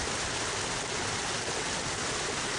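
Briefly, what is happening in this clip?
Steady rain falling in a continuous hiss, with a few sharp ticks of single drops striking close by.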